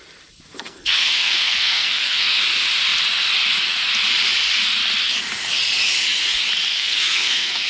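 Garden hose spray nozzle jetting water onto the aluminium fins of a Lennox heat pump's outdoor condenser coil, rinsing the coil clean with a steady hiss of spray. The spray cuts out for about a second near the start, then runs on steadily.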